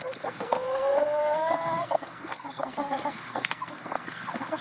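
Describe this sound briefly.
A flock of hens clucking as they feed.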